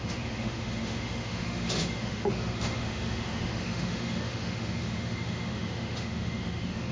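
Steady low machine hum, with two short knocks on the plastic cutting board about two and two and a half seconds in as fish fillets are handled.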